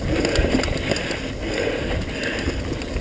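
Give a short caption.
Mountain bike ridden fast over a dirt forest singletrack, heard from a handlebar-mounted camera: a continuous rumble and rattle of the tyres, frame and mount over the rough ground, with sharp knocks now and then as it hits roots and bumps.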